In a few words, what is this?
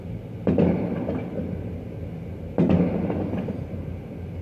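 fireworks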